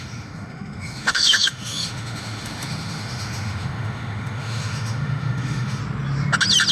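Ducorps's cockatoo giving two short, loud chirping calls about five seconds apart, each a quick run of high, bending notes, over a steady low hum. These are the happy calls it makes when people come near.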